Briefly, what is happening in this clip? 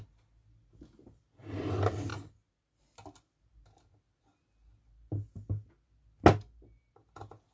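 Hand reassembly of a soldering station's metal case: scattered small clicks and taps of a screwdriver, screws and panel parts.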